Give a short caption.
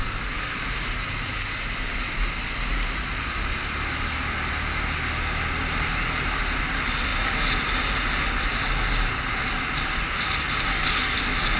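Steady rush of wind and road noise on an action camera mounted on a moving vehicle, with tyre hiss from the wet tarmac.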